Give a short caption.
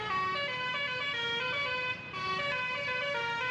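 Bus telolet horn playing a tune: a continuous run of loud pitched notes stepping up and down, with traffic noise underneath.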